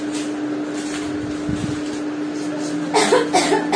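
A steady, even background hum with a few faint light clicks. Near the end comes a short burst of a person's voice.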